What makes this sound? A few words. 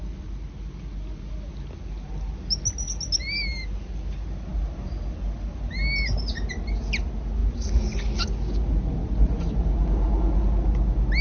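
animal chirps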